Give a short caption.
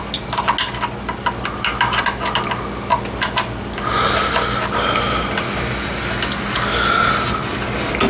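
Ratchet wrench clicking in quick bursts as the bolts of a new thermostat housing are tightened down.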